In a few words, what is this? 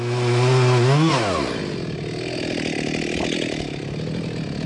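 chainsaw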